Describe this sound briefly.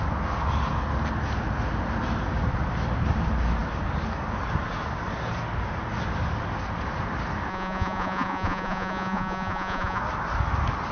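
Outdoor ambience with a steady hiss and irregular low thumps on the microphone of a handheld camera being carried on foot.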